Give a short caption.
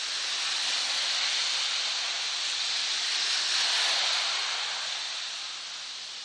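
Heavy rain pouring down, with tyres hissing through water on a wet road as several cars pass.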